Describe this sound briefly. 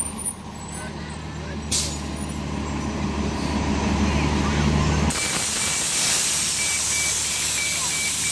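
Gillig Advantage Low Floor transit bus idling at a stop with a steady low engine hum.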